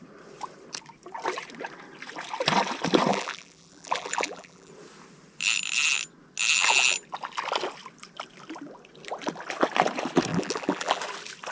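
Water splashing and trickling unevenly at the lake's edge, with two short hissing buzzes about five and a half and six and a half seconds in.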